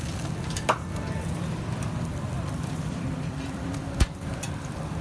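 Metal spatula clinking against a large flat griddle while parathas are turned, two sharp clinks, one about a second in and a louder one near four seconds, over a steady low rumble.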